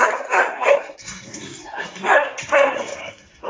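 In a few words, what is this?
dog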